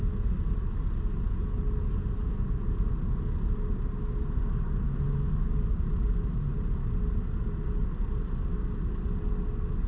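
A car idling, heard from inside the cabin: a steady low rumble with a faint, even hum above it.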